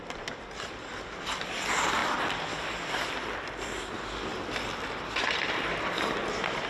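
Ice-hockey skates scraping and carving on rink ice in swelling surges, with a few sharp clacks of sticks and pucks.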